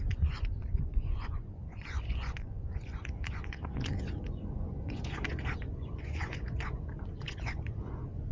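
Irregular crunching and rustling right by a cat-worn camera, one or two crisp crackles a second over a low steady rumble.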